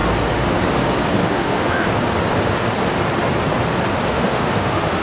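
Fast-flowing water rushing down a narrow concrete drainage ditch, a steady, even rush.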